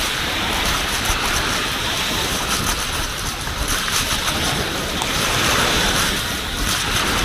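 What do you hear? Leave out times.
Sea surf washing on the shore, steady throughout, with wind blowing on the microphone.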